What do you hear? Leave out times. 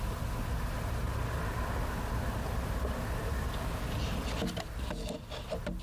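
A steady low rumble inside a parked car.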